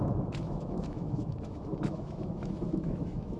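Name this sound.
thunder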